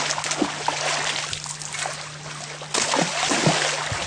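Trout thrashing in shallow stream water around a person's wader-clad legs: a run of sharp splashes and sloshing, the loudest about three seconds in.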